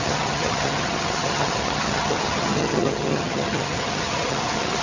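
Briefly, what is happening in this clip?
Inside an Orion V transit bus cruising at highway speed on wet pavement: steady road and tyre hiss from the wet road, with a steady drivetrain whine running through it. The windshield wipers sweep now and then.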